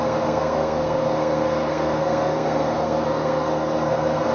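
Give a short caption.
A steady mechanical hum with a few faint clicks.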